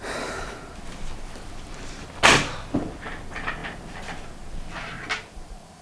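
Rustling and handling noise, with one sharp knock about two seconds in, then the softer knocks and scuffs of an office chair being pulled out from a table and sat in.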